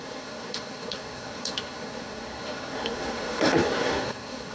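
Light clicks and taps of small hand tools and parts being handled at a workbench: a few faint ticks, then two sharp clicks close together about three and a half seconds in, followed by a brief rustle.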